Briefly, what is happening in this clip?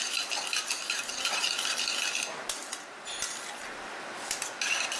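A metal utensil clinking and scraping against a stainless steel skillet as pasta is tossed and stirred in it.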